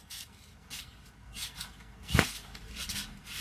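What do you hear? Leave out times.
Garden trampoline springs creaking and the mat thudding with each bounce, a quick irregular run of sharp short sounds.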